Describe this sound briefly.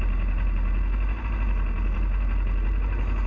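Kawasaki Ninja 400 parallel-twin engine heard onboard.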